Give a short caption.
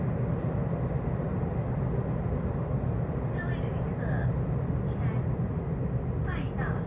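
Cabin noise of a Puyuma Express TEMU2000 tilting electric multiple unit running: a steady low rumble and rush of the train in motion, heard inside the passenger car.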